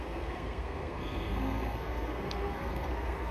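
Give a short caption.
Steady street noise: a constant low rumble under an even hiss, with no distinct events.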